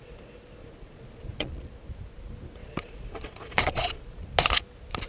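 Handling noise from gear being moved in a car boot: a couple of isolated sharp clicks, then louder bursts of clattering and scraping from about three and a half seconds in.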